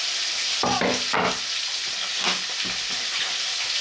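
Food sizzling steadily in a frying pan on a gas stove. A few knocks and clatters come through it, two close together about a second in and one more a little past the middle, as a wooden chopping board is handled.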